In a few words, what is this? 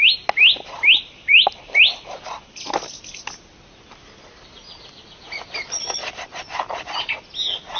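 bird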